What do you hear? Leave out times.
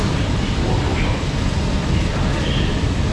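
Steady low rumble of an MRT station escalator and the station's machinery, heard while riding up the escalator.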